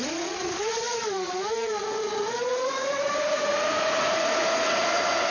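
FPV drone's motors spinning GemFan 5x4.5 propellers at take-off: a loud whine that dips and wavers in pitch for the first two seconds, then climbs and settles into a steady high whine as it flies.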